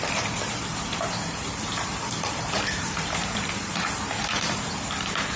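Small plastic parts and wired components being handled in a cardboard compartment box: light, irregular clicks and taps over a steady background hiss.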